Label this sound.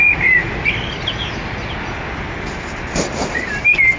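songbird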